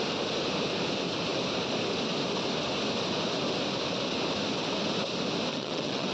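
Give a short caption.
Loud, steady rush of a rocky mountain stream tumbling over boulders and small cascades.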